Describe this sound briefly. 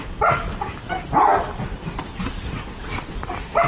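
Large mastiff-type dog barking at a decoy with a bite sleeve during protection training. Single barks come at irregular intervals.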